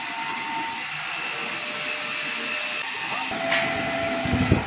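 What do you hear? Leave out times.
CNC carpet cutting machine running: a steady hiss with short motor whines that change pitch from moment to moment as the gantry and cutting head move.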